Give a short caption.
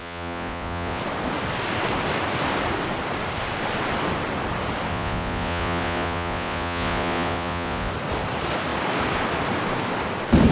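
A steady rushing noise without any tone or rhythm, storm-like.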